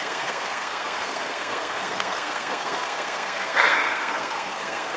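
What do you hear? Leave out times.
Steady rushing noise of tsunami floodwater flowing.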